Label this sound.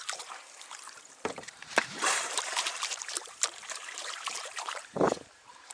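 water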